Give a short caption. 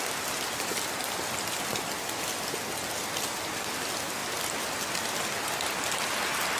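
Steady rain falling: a continuous hiss with many individual drops ticking sharply close by.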